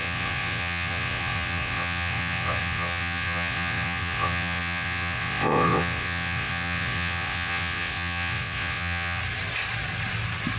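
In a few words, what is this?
frying rice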